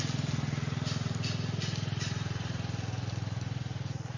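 A small engine running steadily at idle: a low, evenly pulsing hum, with a few light crackles over it.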